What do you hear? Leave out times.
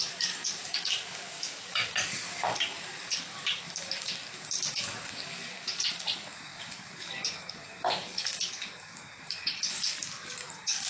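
Batter-coated green chillies (mirchi bhaji) deep-frying in hot oil in an aluminium kadai: a steady sizzle with many sharp crackles and pops.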